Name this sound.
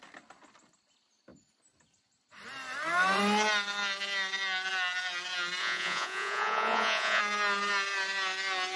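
power planer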